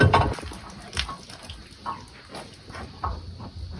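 Elephants feeding on oranges from a truck's load: faint, scattered crunches and rustles, the loudest in the first second or so.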